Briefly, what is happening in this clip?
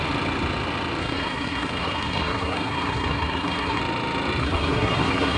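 Motorcycle engine running while riding along.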